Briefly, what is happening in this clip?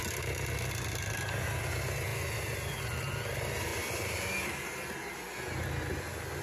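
A metal spoon scraping thick condensed cream of mushroom soup out of a can into a stainless steel saucepan.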